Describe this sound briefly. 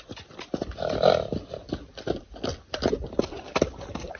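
Hooves of a Devils Garden mustang thudding and scuffing on a dirt round-pen floor as the horse trots around the handler, in irregular knocks.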